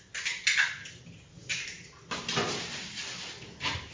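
Kitchen handling sounds: a white plastic mixing bowl and its utensils being moved about, giving several sharp clacks and knocks with a stretch of scraping in the middle.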